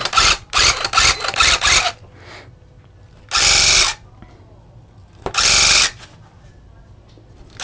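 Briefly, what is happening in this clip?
Electric cut pile tufting gun running in short bursts as the trigger is pulled and released, shooting yarn into the backing cloth.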